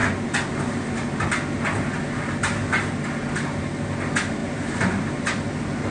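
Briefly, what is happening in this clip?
Dishwasher racks and the dishes in them being handled: scattered sharp clinks and knocks of crockery and plastic against the wire racks as the racks are moved. A steady low hum runs underneath.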